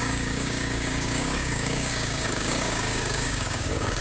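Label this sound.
dirt bike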